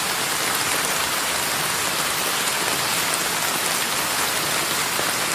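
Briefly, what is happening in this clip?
Steady, even hiss of rain, used as the masking sound bed of a subliminal affirmation track.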